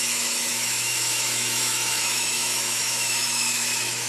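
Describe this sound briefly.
Table saw ripping a sheet of plywood, the blade running steadily through the cut.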